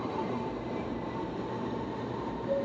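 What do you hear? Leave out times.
rapidKL metro train running along a station platform.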